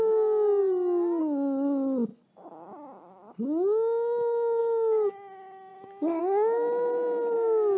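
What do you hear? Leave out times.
A small dog howling.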